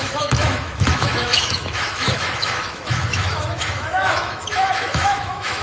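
A basketball being dribbled on a hardwood court, with irregular sharp bounces, over a low arena hum and faint voices on the court.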